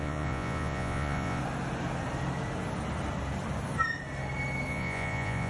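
Caterpillar off-highway haul truck running, a steady low engine drone with heavy rumbling noise. About four seconds in there is a short sharp knock, and a thin high squeal then holds to the end.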